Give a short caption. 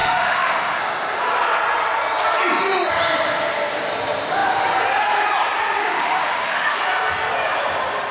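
Indoor basketball game in play: the ball bouncing on the court amid players' and spectators' voices echoing in the gym.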